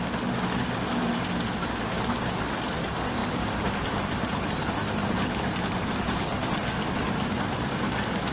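Lombard steam log hauler, a tracked steam tractor, running as it drives along, its steam engine and crawler tracks making a steady mechanical noise. Birds chirp a few times in the background.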